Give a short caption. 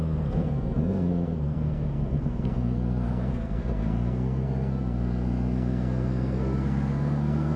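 2009 Honda CBR1000RR's inline-four engine and exhaust revving hard on the throttle.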